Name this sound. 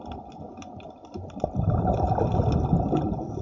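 diver bubbles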